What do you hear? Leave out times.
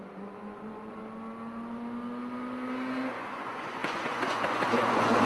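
Mazda RX-7's rotary engine accelerating toward and past.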